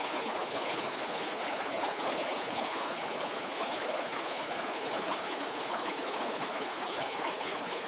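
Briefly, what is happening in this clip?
Rocky stream running over boulders: a steady rush of water.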